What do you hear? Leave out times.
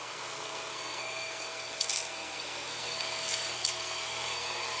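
Hart bagless upright vacuum cleaner running steadily over carpet, with a steady motor whine.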